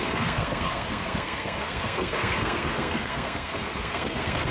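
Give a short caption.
Talgo passenger coaches rolling past at close range: a steady running rumble with repeated clacks of the wheels over the rail joints.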